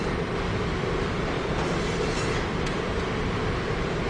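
Steady rumbling noise of a ship underway, with a low drone and a hiss over it and faint higher scraping near the start and around the middle.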